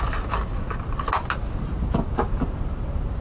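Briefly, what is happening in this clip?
Crankbait's plastic packaging being handled and opened: a series of sharp crackles and clicks.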